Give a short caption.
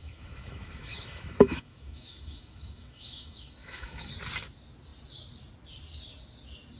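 Small birds chirping.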